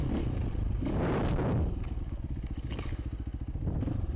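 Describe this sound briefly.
Husqvarna FE 450 enduro motorcycle's single-cylinder four-stroke engine running under way, heard from a camera mounted on the bike; the engine note drops and picks up again several times as the throttle is eased and opened.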